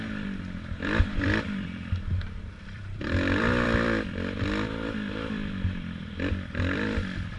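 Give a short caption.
Youth ATV (quad) engine revving up and falling back again and again as it is ridden over a rough dirt trail, with scattered knocks and rattles from the machine.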